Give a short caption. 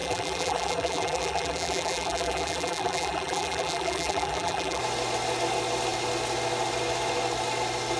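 Drill press motor running at a steady speed, a constant hum with a few held tones, spinning a homemade wooden burnishing wheel. The waxed edge of a leather belt is held against the wheel to burnish the wax into it.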